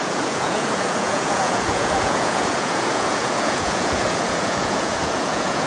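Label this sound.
floodwater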